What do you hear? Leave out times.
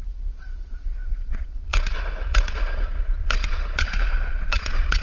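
Geese honking in a flock overhead.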